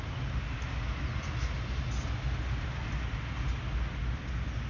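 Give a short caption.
Diesel-electric locomotives of a loaded bauxite ore train, with a steady low rumble as the train moves away along the track.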